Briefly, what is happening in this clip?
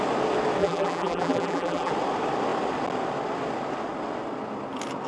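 A car driven on a race circuit, heard from inside the cabin: a steady rush of engine and tyre noise.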